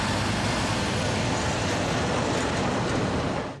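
Heavy multi-axle military tank-transporter truck driving past on a dirt road: a steady low engine tone under loud, even tyre and road noise, cutting off suddenly just before the end.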